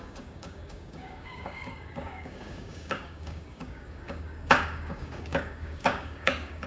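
Kitchen knife chopping garlic and chilies on a wooden cutting board: light taps, then a run of sharper knocks in the second half. A rooster crows about half a second in, quieter than the chopping.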